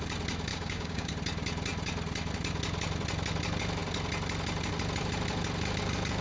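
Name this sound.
engine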